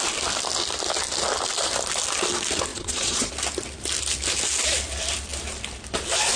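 Clear plastic wrapping crinkling and rustling as it is handled and pulled off a rolled diamond-painting canvas, busiest in the first half and fading near the end.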